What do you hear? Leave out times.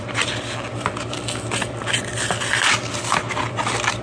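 Cardboard blister card and clear plastic packaging being torn and peeled open by hand: irregular tearing, crinkling and snapping.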